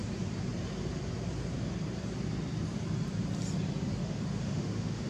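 Steady low outdoor rumble with no clear source, and one faint, brief high-pitched sound about three seconds in.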